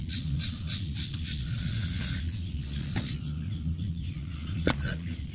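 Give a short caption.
Cleaver cutting boiled pig intestine on a wooden chopping board.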